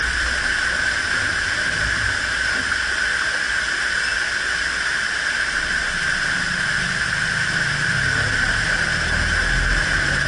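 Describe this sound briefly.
Water rushing steadily through the open paddles of a canal lock's upper gates as the lock chamber fills.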